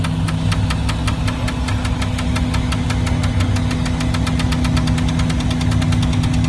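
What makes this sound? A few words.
crane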